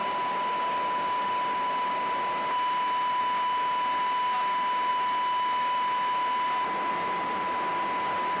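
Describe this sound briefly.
Helicopter cabin noise: the turbine and rotor drone steadily, with a loud high whine held on one pitch.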